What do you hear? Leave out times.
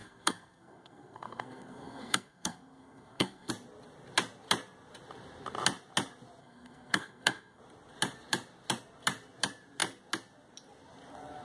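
Rapid sharp taps of a hand caning tool knocking against the stretched rattan cane strands on a chair seat, beating them to even the strands out.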